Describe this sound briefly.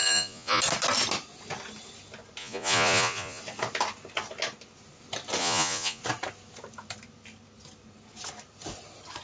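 A metal spoon scraping and clinking against a ceramic bowl as wet, saucy ration meals are scooped and squeezed out of foil pouches. The clicks and scrapes come in irregular clusters.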